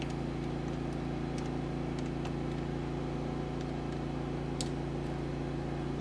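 Steady machine hum made of several constant low tones, with a few faint short clicks of calculator keys being pressed.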